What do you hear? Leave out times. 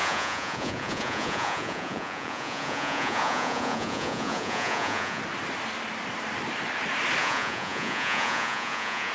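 Cars and trucks passing close by on a busy multi-lane highway.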